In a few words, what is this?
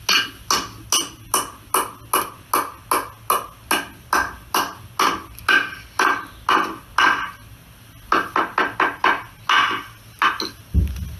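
hammer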